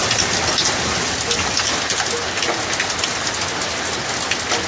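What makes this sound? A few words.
rain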